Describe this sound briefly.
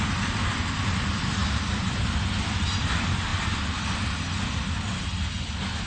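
Freight train of covered hopper wagons rolling past.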